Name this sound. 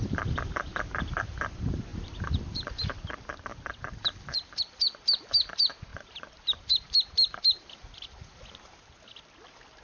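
ducklings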